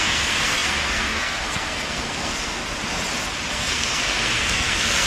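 Steady rushing background noise, even throughout, with a few faint light ticks.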